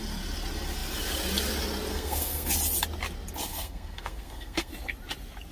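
Truck engine idling with a steady low rumble, heard inside the cab. Over it come the mouth sounds of a big mouthful being taken and chewed, louder about two seconds in, and a few sharp clicks in the second half.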